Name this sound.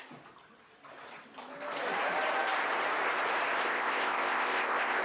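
applause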